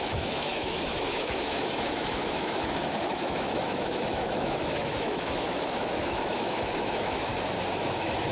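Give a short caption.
Mountain stream water rushing over rocks close by, a loud, steady rush with no let-up.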